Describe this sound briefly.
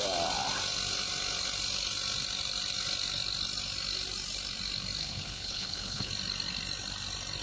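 Refrigerator compressor with its shell cut open, running steadily on mains power from the moment it is plugged in. It is being test-run after repair of a seized compressor, with its valve now refitted the right way round.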